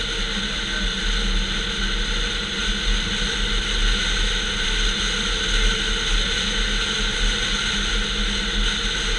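Steady rush of wind and road noise from a 2007 Mazda3 hatch driving at speed, picked up by a camera mounted outside on the car. The level stays even throughout, with no rise or fall in pitch.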